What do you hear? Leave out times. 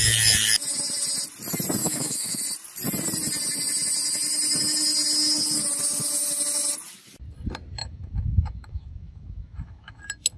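Angle grinder with an abrasive disc grinding a steel knife blank clamped in a vise.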